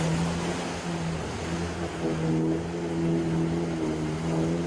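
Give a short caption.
Lada Niva engine revving up and down.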